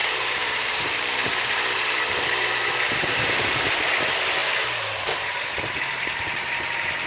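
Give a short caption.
Mini tractor's engine running steadily as it drives slowly.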